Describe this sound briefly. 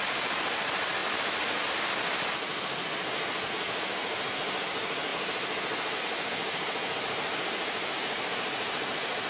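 Suppressed belt-fed light machine gun firing long, continuous strings of automatic fire, heard as a dense, unbroken rattle. The loudness steps up or down abruptly several times.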